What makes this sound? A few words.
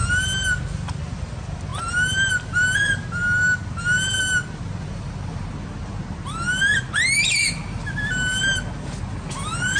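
monkey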